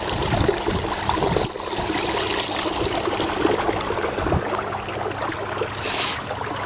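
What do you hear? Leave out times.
Water rushing and splashing in an electric trolling motor's prop wash and along the hull of a 12-foot Old Town Guide 119 canoe under way, over the motor's steady low hum.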